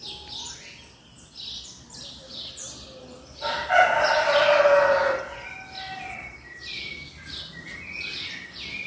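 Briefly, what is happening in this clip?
Small birds chirping in quick repeated short calls.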